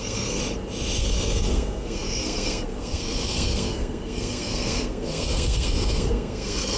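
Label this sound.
ceiling fan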